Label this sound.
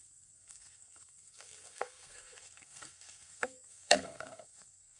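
wood blows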